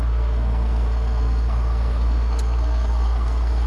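A boat's engine running steadily, with a deep, constant hum under a dense mechanical rumble.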